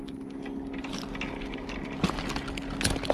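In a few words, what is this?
water splashing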